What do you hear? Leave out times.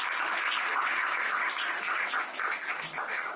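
Audience applauding: a dense burst of clapping that starts all at once.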